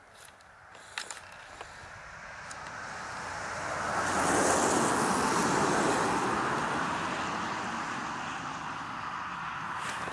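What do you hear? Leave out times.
A road vehicle passing by.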